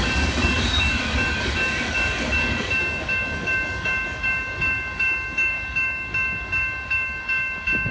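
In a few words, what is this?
freight train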